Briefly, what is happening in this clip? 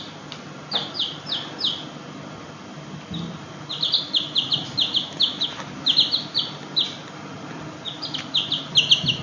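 Baby chicks peeping.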